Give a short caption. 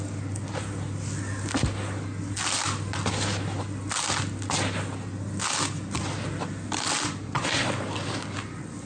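Dry, crunchy yellow sand handled in a plastic bucket.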